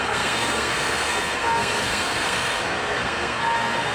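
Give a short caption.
Machine-shop noise: a steady drone of running machinery.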